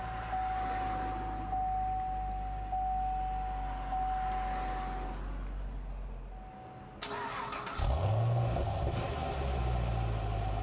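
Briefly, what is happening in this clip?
A 2010 Chevrolet Camaro SS's 6.2-litre LS3 V8 cranks, catches and settles into idle, heard from inside the car.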